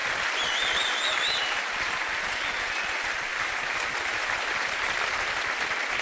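Studio audience applauding steadily, with a brief warbling whistle from the crowd about half a second in.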